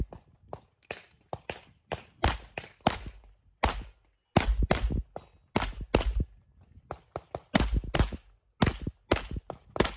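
Rapid gunshots from a competitor shooting a practical-shooting stage: quick strings of shots, several a second, broken by short pauses, with about thirty shots in all.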